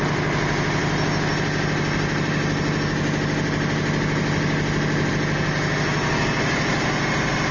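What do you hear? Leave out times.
Loud, steady engine-room machinery running, a continuous drone with a strong low hum and a constant high hiss, with no change in speed.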